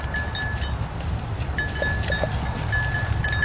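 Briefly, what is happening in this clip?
Small metal collar bell or tags on a beagle jingling in short irregular shakes as the dog moves and sniffs.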